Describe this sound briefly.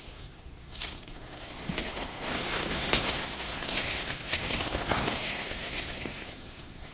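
Coffee-bush leaves rustling and brushing as the plants are pushed past at close range. Two longer stretches of rustling, with scattered sharp clicks between them.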